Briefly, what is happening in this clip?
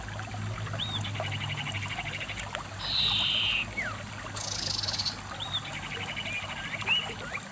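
Shallow stream running over rocks, with birds chirping in thin rising and falling whistles.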